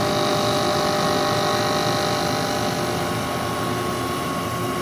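Okuma Millac vertical machining center spiral-milling a 4340 alloy steel part with a 3/8-inch carbide ball end mill: a steady machine hum with several constant tones from the spindle and cut.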